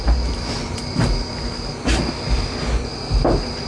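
Insects chirring outdoors in a steady high-pitched tone with short breaks, with a few brief knocks and rustles close by.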